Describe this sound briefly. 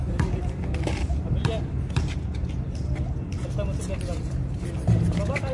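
A basketball bouncing a few separate times on a hard court, each a sharp thud, over steady background noise and faint voices.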